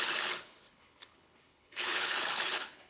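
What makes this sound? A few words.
sewing machine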